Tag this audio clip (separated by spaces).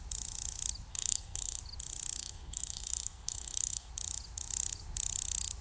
grasshopper insect